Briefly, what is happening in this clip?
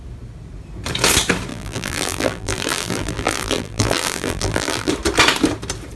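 Hands pressing, squeezing and kneading slime in a series of clips: a dense run of crackling, popping and squishing clicks.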